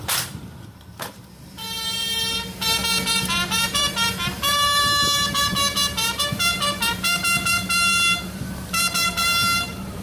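Two sharp knocks about half a second and a second in, then brass horns playing a tune in short, repeated notes that change pitch, several notes at once.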